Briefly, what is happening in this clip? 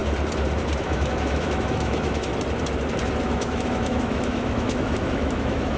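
Freight train of double-stack container cars rolling past behind diesel locomotives. A steady low rumble runs throughout, with frequent sharp clicks of steel wheels over the rail joints.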